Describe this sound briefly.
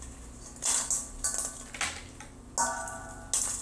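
Fries and a paper towel being handled in a stainless steel mixing bowl: irregular rustling and clattering.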